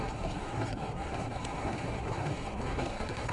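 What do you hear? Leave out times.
Steady background rumble and hiss.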